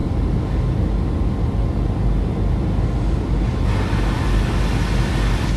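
Automatic car wash heard from inside the car: a steady low rumble of the wash machinery, with a hiss of water spray on the car growing louder about three and a half seconds in.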